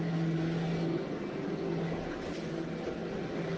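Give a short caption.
Upright vacuum cleaner running steadily over a heavily soiled carpet, its motor humming while scattered sharp crunches and crackles come from grit and debris being sucked up into the dirt canister.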